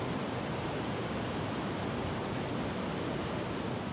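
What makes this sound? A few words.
river rapids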